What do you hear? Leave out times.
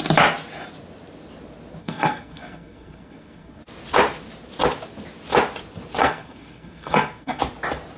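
Kitchen knife chopping celery stalks on a cutting board: two separate cuts.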